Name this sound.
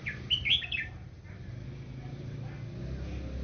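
bulbul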